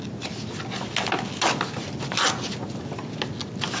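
Paper pages being pulled and torn away from a book's glued binding: paper rustling, with three or four short rips between about one and two and a half seconds in.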